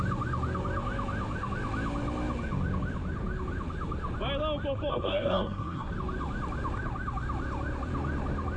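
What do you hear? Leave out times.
Police motorcycle siren yelping in a fast up-and-down warble over the steady engine and wind noise of the pursuing motorcycle.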